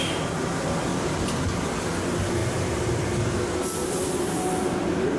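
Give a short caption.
Airport people-mover train running and pulling to a stop at a station, heard from inside the car as a steady rumble and hum.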